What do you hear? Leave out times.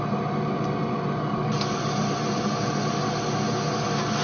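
Wood lathe running with a steady motor hum while a hand-held turning tool cuts the spinning wooden blank, a rough scraping hiss.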